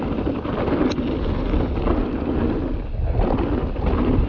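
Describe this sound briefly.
Mountain bike riding down a rough trail: a steady rushing of tyres and air, broken by frequent clattering knocks and rattles from the bike over the ground.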